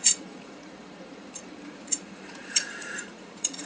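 Blue-and-gold macaw eating from a stainless steel bowl: a few sharp, scattered clicks of its beak on the food and bowl, otherwise near silence with a faint room hum.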